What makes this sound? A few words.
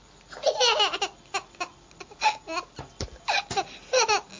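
baby laughter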